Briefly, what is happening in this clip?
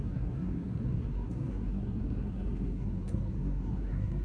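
Steady cabin noise inside an Airbus A320-216 in flight, heard from a window seat: a low rumble of airflow and the CFM56 engines, with faint steady hums.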